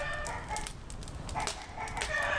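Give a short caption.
Chickens clucking and a rooster crowing in repeated bouts, with scattered sharp clicks and knocks.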